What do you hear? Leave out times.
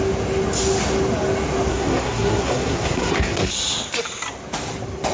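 Automatic greyboard production line running: its belt conveyors and stacker make a steady mechanical rumble, with a humming tone that comes and goes.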